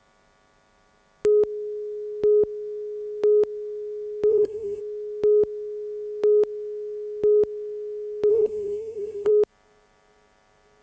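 Line-up tone of a TV news countdown leader. A steady tone starts about one and a half seconds in, with a short, louder pip once a second as the clock counts down. After nine pips it cuts off suddenly.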